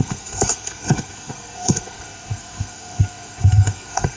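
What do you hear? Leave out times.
Computer keyboard keystrokes and clicks, coming singly and in small clusters with short pauses between them, as code is selected, copied and pasted.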